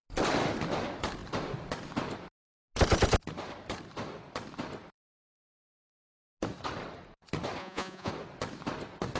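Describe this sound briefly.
Film soundtrack of automatic rifle fire in rapid bursts, with single shots between them.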